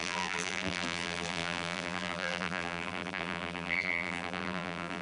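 Demolition excavator's diesel engine running steadily while its arm breaks into a concrete apartment block, with scattered knocks and clatter of breaking concrete and falling debris. A brief high squeak comes about four seconds in.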